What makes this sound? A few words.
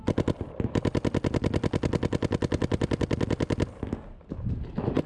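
paintball marker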